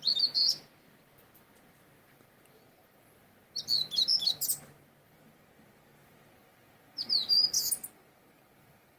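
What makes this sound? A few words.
starling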